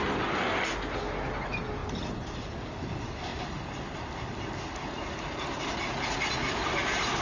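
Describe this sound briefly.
FAW cab-over diesel tractor unit hauling a shipping container on a three-axle flatbed trailer, driving up.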